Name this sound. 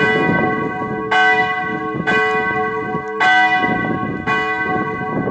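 church bell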